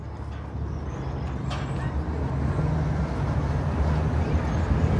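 City street ambience, mainly a steady low rumble of road traffic with engine hum, fading in and growing louder. A single faint tick about one and a half seconds in.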